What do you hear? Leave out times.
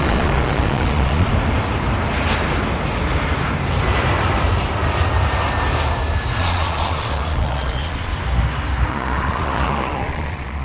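Jet airliner coming in to land.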